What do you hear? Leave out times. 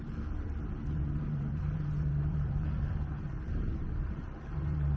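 Electric bicycle's motor humming under load on a steep uphill climb; the hum fades and comes back several times over a low rumble.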